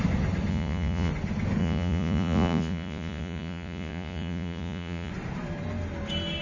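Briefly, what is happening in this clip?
Auto-rickshaw engine running with road noise, heard from inside the moving rickshaw.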